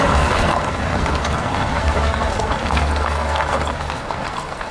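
Small wooden toy cart being pushed over rough concrete, a scraping rustle with irregular small clicks and a low rumble, slowly getting quieter toward the end.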